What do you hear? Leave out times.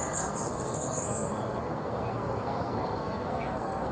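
Small birds calling: several bouts of short, high chirps and twitters, over a steady low background noise.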